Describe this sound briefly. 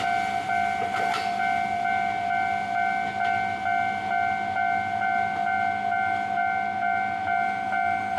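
Japanese level crossing warning bell ringing on and on in an even pulsing rhythm.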